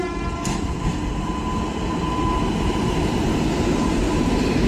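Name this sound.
locomotive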